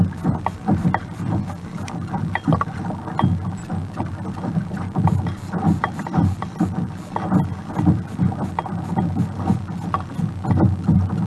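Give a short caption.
Water rushing and slapping along the hull of a Hobie Outback kayak under way in choppy, windy sea, with wind buffeting the microphone.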